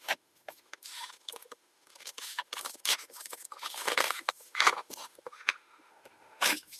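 Shrink-wrap plastic film being slit with a knife and pulled off a cardboard phone box, with the lid lifted off: irregular crackles, scrapes and clicks.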